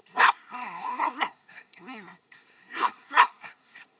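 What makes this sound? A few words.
dog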